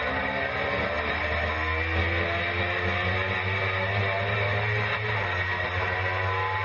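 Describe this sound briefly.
Suzuki GSX-R600's inline-four engine pulling hard under acceleration, its pitch rising steadily, with wind noise rushing over the onboard camera at speed.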